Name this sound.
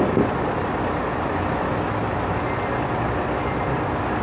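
diesel train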